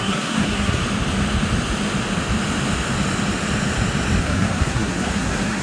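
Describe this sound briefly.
River water pouring over a concrete causeway.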